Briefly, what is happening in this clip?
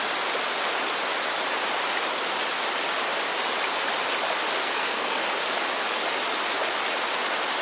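Constant rain falling on pavement, an even, steady hiss with no let-up and no single drops standing out.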